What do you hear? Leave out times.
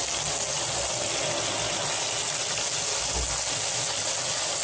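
Thin pork slices sizzling in hot oil in a frying pan: a steady hiss with a few sharp pops.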